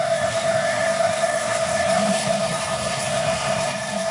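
KitchenAid Artisan stand mixer motor running steadily with a whine while its beater works flour into a soft bread dough. About two seconds in the pitch steps up slightly as the speed lever is pushed up, and at the very end the motor winds down.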